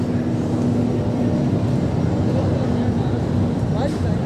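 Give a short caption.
Busy city street ambience: a steady wash of car and motorbike traffic with passers-by talking in the background.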